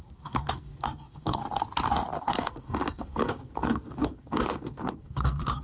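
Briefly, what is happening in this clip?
Biting and chewing a chunk of chalk: a dense run of crisp crunches and sharp snaps as pieces break off and are ground between the teeth.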